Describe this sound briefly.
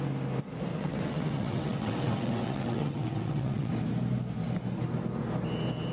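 NASCAR Truck Series race trucks' V8 engines running in the garage, revving up and down again and again over a steady idle.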